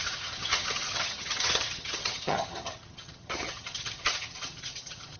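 Small plastic zip bags of diamond painting drills being handled, with irregular crinkling and crackling that cuts off suddenly near the end.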